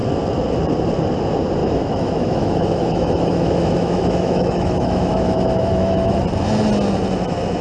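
Onboard sound of a Formula Ford 1600 race car at speed: the engine running hard and steady under heavy wind rush, with a brief rise and dip in engine pitch about three-quarters of the way through.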